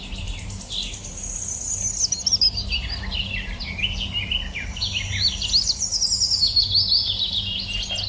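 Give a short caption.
Many small birds chirping and twittering in quick, overlapping calls over a low steady hum.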